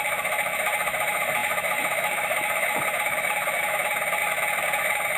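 Looped recording of a diesel engine running, played back through a small loudspeaker by a cheap ISD1820 voice record/playback board. The sound is steady and thin, with little bass.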